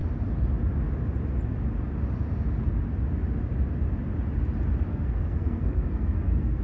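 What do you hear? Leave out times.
Steady low rumble of distant city traffic.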